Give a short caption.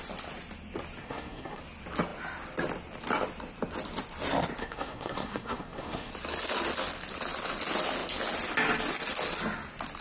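Thin plastic courier mailer being torn open and handled: irregular crinkling and rustling of plastic with scattered sharp crackles. It comes in louder stretches as the packaging is pulled apart.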